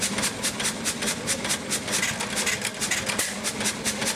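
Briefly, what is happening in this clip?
Amanco 8 HP Mule Team hit-and-miss stationary petrol engine running steadily, with a fast, even mechanical clatter.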